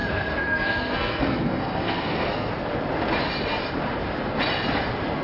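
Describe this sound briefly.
Loaded freight cars rolling past close by: a steady rumble and rattle of the cars.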